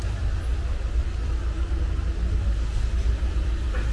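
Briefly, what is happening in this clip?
City street ambience dominated by a steady low rumble.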